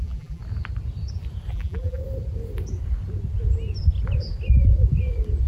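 Birds calling and chirping outdoors, with short high chirps coming in about halfway through, over a steady low rumble of wind on the microphone. Irregular low thumps of walking footsteps grow louder in the second half.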